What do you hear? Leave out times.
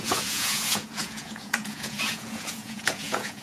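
Paper handling.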